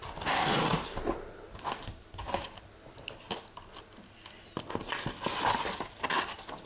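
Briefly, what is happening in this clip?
Cardboard delivery box being handled and its flaps opened: scraping and rustling of cardboard and paper in several bursts.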